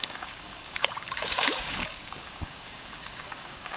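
A hooked carp thrashing at the water's surface, splashing in short bursts, with the loudest splashing about one and a half seconds in.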